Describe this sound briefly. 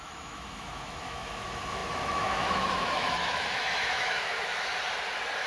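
PKP Intercity passenger train hauled by an electric locomotive passing through at speed.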